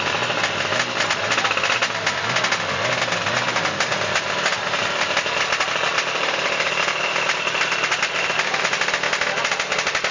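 Drag-racing motorcycle engines running loudly with open exhausts, a rapid, steady crackle with no clear rise or fall.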